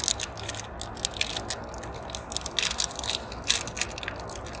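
A crinkly plastic toy packet being torn open and scrunched by hand, giving dense, irregular crackling. A steady low rumble from the car cabin runs underneath.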